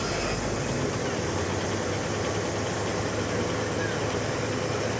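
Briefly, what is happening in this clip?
Steady drone of the zoo's safari bus engine running at idle, with a constant hum.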